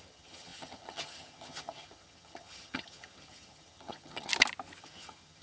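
Scattered knocks and rustles of a handheld camera being moved and set down, with a louder burst of clattering about four and a half seconds in, over a faint steady low hum.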